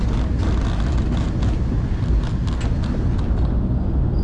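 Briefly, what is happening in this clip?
Train running on the track: a steady rumble with frequent short clicks and knocks.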